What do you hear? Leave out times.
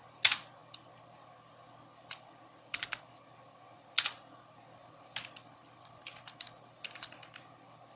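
Sparse, irregular keystrokes on a computer keyboard, mostly single taps with a few short runs of two to four, over a steady low hum.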